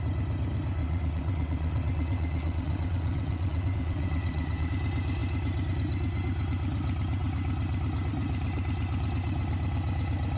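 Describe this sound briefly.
Yamaha Raider's 1854 cc air-cooled V-twin running through a Freedom Sharp Curve Radius 2.5-inch aftermarket exhaust.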